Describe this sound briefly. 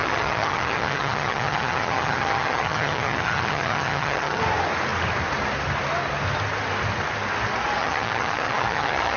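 Tennis rally.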